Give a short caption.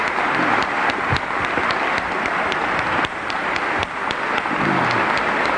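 A crowd of people applauding steadily, a dense patter of many hands clapping.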